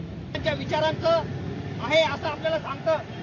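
Speech in short bursts over a steady low background rumble.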